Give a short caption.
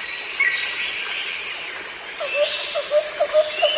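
Several birds calling.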